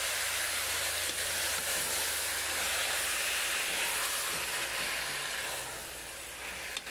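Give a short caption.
Cubed, seasoned carne de sol (salted sun-dried beef) frying in hot oil and garlic in a pressure cooker pot.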